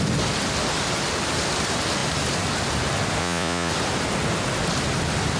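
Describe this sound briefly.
Wind buffeting the microphone outdoors.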